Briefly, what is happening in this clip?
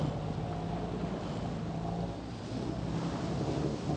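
Sport-fishing boat's engines rumbling low and steady under the loud rush of white water churning and splashing at the stern, with wind buffeting the microphone.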